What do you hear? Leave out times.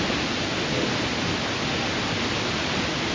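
Large waterfall: falling water making a steady, loud, even rush with no breaks.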